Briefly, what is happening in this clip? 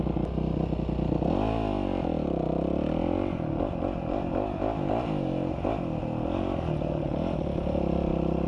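Dirt bike engine running at a steady pitch.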